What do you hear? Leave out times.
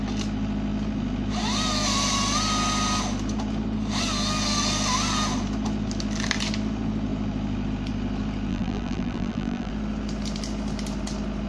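Hyundai Robex 55-7A excavator's diesel engine running steadily at about 1500 rpm.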